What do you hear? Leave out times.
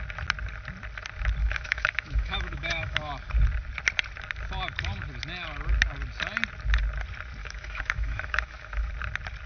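Kayak paddling in rain: the paddle blades splash through the water stroke after stroke while drops tick sharply against the camera housing and gusts buffet the microphone.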